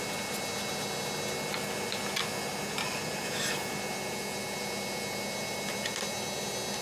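A plastic LED work torch being handled on a bench: a few short sharp clicks and taps, three about one and a half seconds in and a quick cluster about five and a half seconds in, over a steady hiss of room noise.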